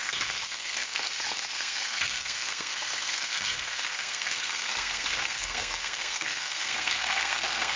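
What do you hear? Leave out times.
Food sizzling as it fries in a hot pan, with scattered clicks and scrapes of stirring.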